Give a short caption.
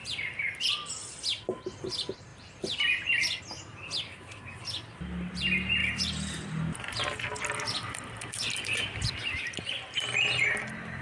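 Small birds chirping.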